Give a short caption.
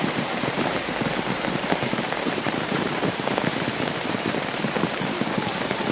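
Steady rain pattering on an umbrella overhead and falling on a wet road, a dense, even patter of drops.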